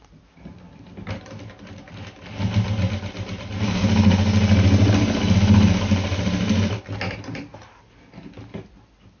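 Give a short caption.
Sewing machine stitching upholstery-fabric scraps.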